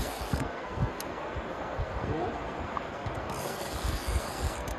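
River current rushing steadily past, with irregular low gusts of wind buffeting the microphone.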